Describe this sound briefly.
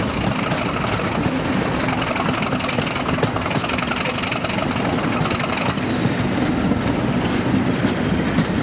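BR Class 37 diesel locomotive 37109 running with a train, its English Electric V12 engine heard from an open window of the coach behind. Wheels click over the rail joints, and a high turbocharger whistle slowly falls in pitch.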